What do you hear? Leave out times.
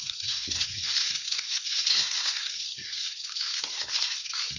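Puppies chewing and tugging at plush toys on a fabric blanket: continuous rustling and crunching with scattered soft thumps.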